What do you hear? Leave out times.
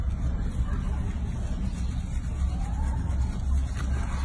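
Hands rubbing and scrubbing soapy lather into a baby monkey's wet fur in a sink of water, over a steady low rumble.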